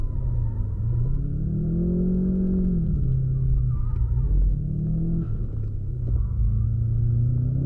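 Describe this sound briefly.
Subaru flat-four engine, heard from on board, revving up and easing off as the car is driven through corners on a wet track.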